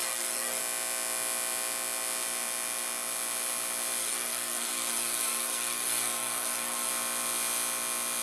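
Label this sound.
TIG welding arc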